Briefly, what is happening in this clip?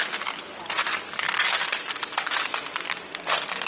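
Shattered sheet glass crunching and cracking underfoot on a glass-covered floor.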